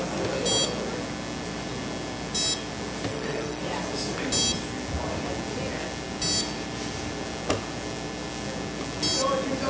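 Contactless card reader beeping five times, a short high beep about every two seconds; each beep marks a successful read of a contactless payment card held to it.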